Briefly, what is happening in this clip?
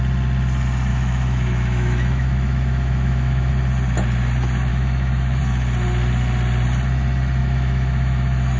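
Diesel engine of a John Deere backhoe loader running steadily while its backhoe arm lifts a log on a cable.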